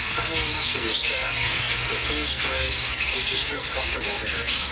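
Aerosol spray-paint can hissing as paint is sprayed onto sheet metal, with brief breaks between passes. Near the end it comes in several short spurts, then stops.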